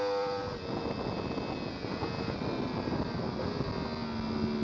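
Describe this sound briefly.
Sportbike engine at racing speed.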